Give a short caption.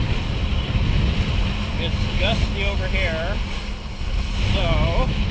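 Wind buffeting the microphone in a heavy, gusting rumble, with water rushing and hissing under a kiteboard at speed.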